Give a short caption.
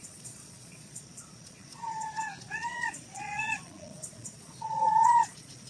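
Baby macaque crying: short, arching coo-like calls in bunches of two or three.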